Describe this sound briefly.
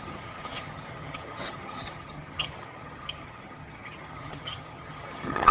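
Scattered sharp clicks and small crackles of fingers picking apart grilled fish and handling shells while eating.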